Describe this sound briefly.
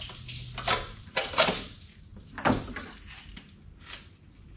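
Hydraulic roller lifters and their plastic lifter tray being worked loose and lifted out of an LS V8's lifter valley: a series of sharp clicks and clacks.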